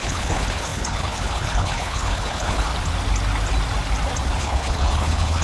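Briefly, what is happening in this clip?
A river's rapids run with a steady rush, while autumn insects chirp in a fast, even high-pitched pulse.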